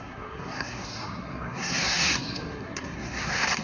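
Thick-bladed knife slicing through a sheet of paper: two short cutting swishes about a second and a half apart. The clean cuts show the edge is sharp.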